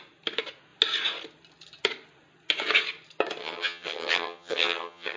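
Stainless-steel pan and plate clattering, with repeated scrapes and sharp clinks about one or two a second, as cooked moong dal dough is worked loose and turned out of the pan.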